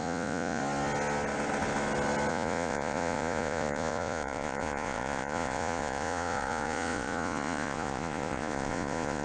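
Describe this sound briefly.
Lambretta SX200's single-cylinder two-stroke engine running under way after its dyno setup.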